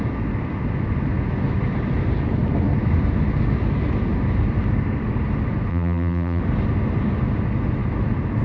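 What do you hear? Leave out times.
Steady low rumble of tyres and engine heard inside a moving car's cabin.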